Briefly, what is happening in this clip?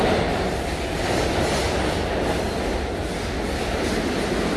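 New York City subway train running on the track beside the station platform: a steady, loud low noise.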